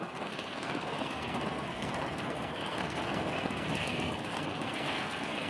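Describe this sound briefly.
Single-engine propeller aircraft running. A Dornier Do 27 passes on its takeoff run.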